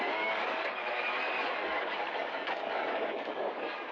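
Ford Fiesta R2T rally car's turbocharged three-cylinder engine running hard under load, heard inside the cabin, its note climbing in the first second. Two sharp knocks cut through, about a second in and again near the middle.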